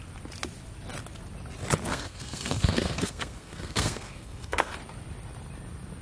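Dry leaves, twigs and plant stems rustling and crackling close to the microphone, with a few sharp snaps, busiest about one and a half to four and a half seconds in.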